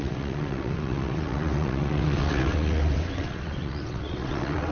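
Roadside traffic noise: a steady low rumble of passing vehicles that swells past the middle as one goes by.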